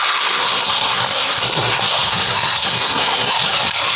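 Heavy rain falling steadily on a village street, a dense, even hiss of downpour.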